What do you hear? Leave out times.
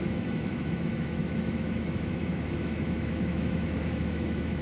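Steady drone of a jet airliner heard from inside the cabin in flight: engine and airflow noise, even and unbroken.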